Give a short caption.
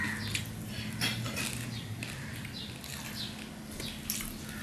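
Close-up eating sounds: wet chewing and lip-smacking with small clicks as rice is eaten by hand, a few sharper smacks standing out, over a low steady hum.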